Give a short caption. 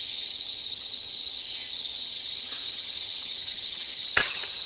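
Tropical rainforest insects.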